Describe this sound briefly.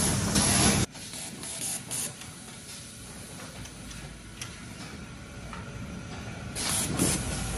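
Automated ceramic cup-making machine with pneumatic heads running.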